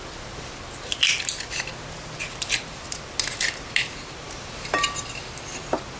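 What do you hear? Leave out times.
Hands flexing and peeling a soft blue chick-shaped mould off a lump of clear slime: scattered sharp clicks and sticky pops.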